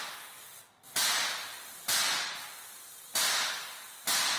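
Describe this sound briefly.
Airless paint sprayer spraying epoxy floor paint.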